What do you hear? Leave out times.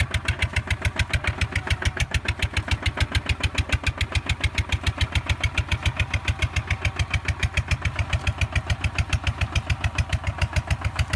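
Single-cylinder diesel engine of a two-wheel walking tractor running steadily under load while plowing wet paddy mud, with an even, rapid exhaust beat.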